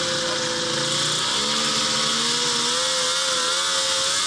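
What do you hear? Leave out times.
Snowmobile engine and track running at cruising speed.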